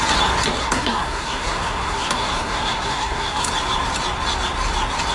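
Wire whisk stirring a thickening glaze in a small saucepan: soft steady rubbing and scraping against the pan, with a few light clicks near the start and near the end, over a steady background hiss.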